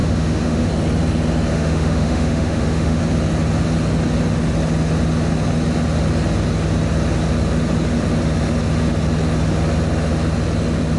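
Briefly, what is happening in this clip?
Light aircraft's engine and propeller running in flight, heard from inside the cockpit: a loud, even hum with steady low tones and no change in pitch.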